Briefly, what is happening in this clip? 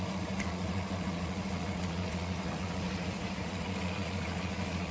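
Chicken pieces deep-frying in a wok of hot oil, the oil bubbling and sizzling steadily, over a steady low mechanical hum.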